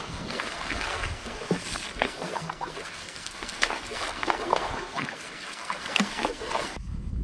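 Canoe paddle strokes: the paddle dips and pulls through the water with splashes and drips, and water slaps at the hull. Near the end it cuts abruptly to a low wind rumble on the microphone.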